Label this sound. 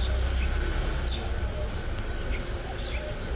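bird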